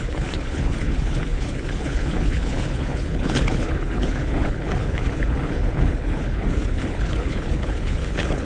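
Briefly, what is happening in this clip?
Fatbike rolling along a leaf-covered dirt trail: 4.6-inch knobby fat tyres running over leaves and soil, with steady wind noise on the microphone and scattered small clicks and rattles from the bike.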